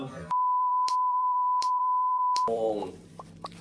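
An edited-in censor bleep: a steady single-pitch beep lasting about two seconds, starting half a second in, with all other sound cut out beneath it. A man is talking just before it and exclaims right after it.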